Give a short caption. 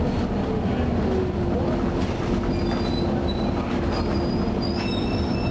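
1996 Nova Bus RTS with a Detroit Diesel Series 50 engine and Allison transmission, heard from inside the cabin while under way. Its drivetrain whine falls slowly in pitch, holds steady.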